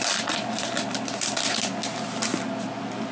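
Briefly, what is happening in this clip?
Foil wrapper of a Pokémon booster pack crinkling and crackling irregularly as it is torn open by hand and the cards are worked out.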